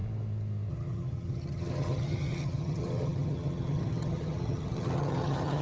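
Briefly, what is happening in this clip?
Onboard sound of a 140cc pit bike's single-cylinder engine at race pace. The revs climb again and again, each climb cut off by a gear change.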